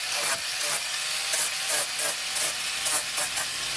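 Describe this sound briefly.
Angle grinder with a sanding disc shaping and smoothing a wooden knife handle: a steady scratchy rasp of abrasive on wood over the motor, its pitch wavering with the pressure.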